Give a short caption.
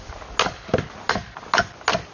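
Firewood being chopped.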